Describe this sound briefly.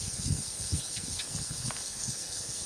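Steady high-pitched insect hiss, with a few short low bumps on the microphone.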